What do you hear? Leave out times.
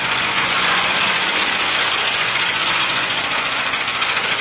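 Mamod Brunel gas-fired vertical-boiler live-steam locomotive running on its track.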